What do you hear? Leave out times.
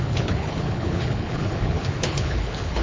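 Rain falling steadily in a storm, with a few sharp taps scattered through it.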